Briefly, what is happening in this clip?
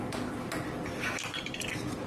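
A cardboard 35mm film box being opened and the film cartridge unpacked by hand: rustling of packaging with a string of small sharp clicks and taps.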